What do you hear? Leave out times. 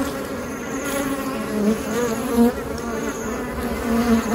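Many honeybees buzzing together in a steady, wavering hum, with a few louder swells as single bees pass close.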